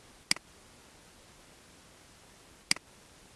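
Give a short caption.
Three sharp computer mouse clicks, each a quick press and release.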